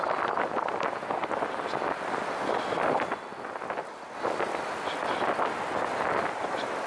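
Wind buffeting the microphone of a camera riding on a moving recumbent trike, mixed with passing road traffic. The rushing noise rises and falls in gusts and dips briefly about halfway through.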